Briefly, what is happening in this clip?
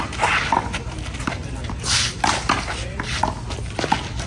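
Handball rally.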